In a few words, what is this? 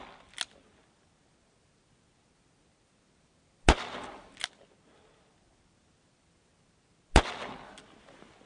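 revolver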